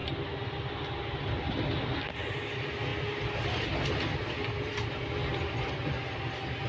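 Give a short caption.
Inside a moving truck's cab at highway speed: the steady drone of the engine together with road and wind noise, with a steady whine running over it.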